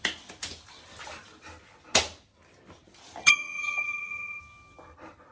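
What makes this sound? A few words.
patting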